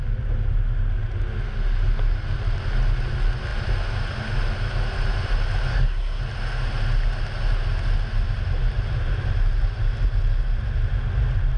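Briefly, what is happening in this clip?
Audi S5 idling with a steady low hum and a few light knocks.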